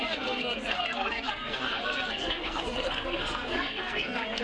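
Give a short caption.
Crowd chattering: many voices talking over each other at once, steady and loud.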